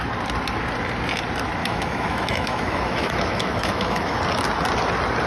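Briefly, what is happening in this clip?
Model train running on its track.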